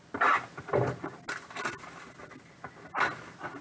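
Cardboard trading card box being handled and opened by hand: a run of short scrapes and rustles, with a sharper one near the end.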